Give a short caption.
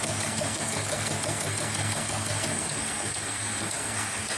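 CNY E900 portable embroidery machine stitching a test design, its needle mechanism clattering in a fast, steady rhythm over a constant motor hum; it is running properly after repair.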